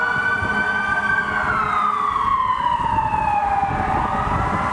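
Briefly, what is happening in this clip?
Fire apparatus sirens as a ladder truck, a pumper engine and an ambulance pull out on an emergency response.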